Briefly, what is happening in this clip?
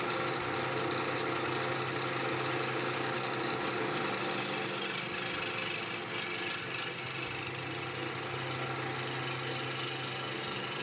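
Wood lathe spinning a mountain ash (rowan) blank while a hand-held turning tool cuts along its side to true it up: a steady, loud cutting hiss of shavings coming off.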